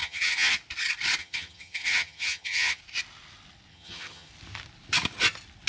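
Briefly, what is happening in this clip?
A small snow shovel scraping and chopping into a bank of old spring snow, in quick runs of rough strokes.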